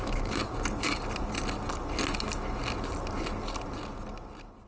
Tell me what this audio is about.
Sound effects > Human sounds and actions
FOODEat-Blue Snowball Microphone Cheetos Popcorn Nicholas Judy TDC
Someone eating cheetos popcorn.